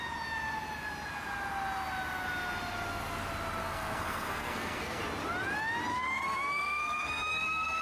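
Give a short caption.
2000 Seagrave fire engine approaching with its siren sweeping in long, uneven slow falls and rises, over a low engine rumble.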